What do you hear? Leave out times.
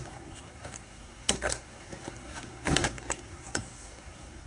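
Water boiling in a pan under clicks and clatter of metal tongs against the pan and crab shells as the crabs are turned and lifted out.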